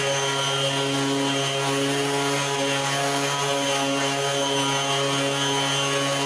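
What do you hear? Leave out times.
Electric orbital sander with a foam polishing pad running against a plastic headlight lens, buffing it with polishing compound: a steady motor whine that rises a step in pitch late on.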